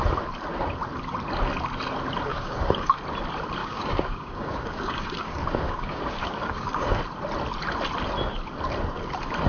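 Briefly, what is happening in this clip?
River water lapping and trickling right at a camera held just above the surface, with scattered small splashes and ticks.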